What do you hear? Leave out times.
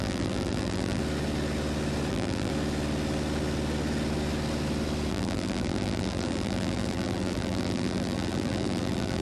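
Light aircraft's engine and propeller droning steadily in cruise, heard from inside the cockpit. The pitch holds even throughout with no change in power.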